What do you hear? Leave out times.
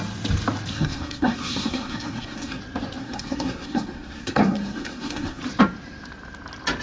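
Wooden spoon stirring and knocking against an enamelled Dutch oven as chicken broth is poured slowly into a flour roux, with liquid splashing and dripping between scattered light knocks.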